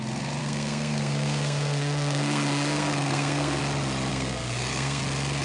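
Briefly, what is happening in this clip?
Transmash V12 diesel engine of a BM Bison pulling tractor running flat out under load as it drags the weight-transfer sled.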